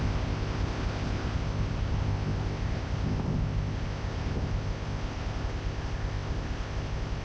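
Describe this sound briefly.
The wide curtain of waterfalls at Iguaçu Falls crashing into the river, heard close up as a loud, steady rush of water.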